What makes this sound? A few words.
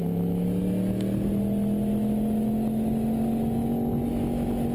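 motorcycle engine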